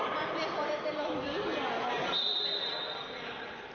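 Spectators talking and calling out in a gym hall. About two seconds in, a referee's whistle gives one steady blast of about a second, restarting the wrestling bout.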